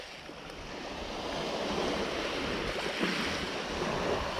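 Surf washing steadily on the shore, with wind on the microphone.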